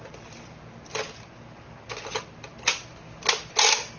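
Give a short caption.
Plastic toy foam-dart blaster being handled, cocked and fired.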